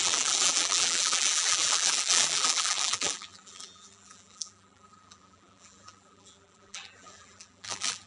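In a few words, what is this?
plastic packaging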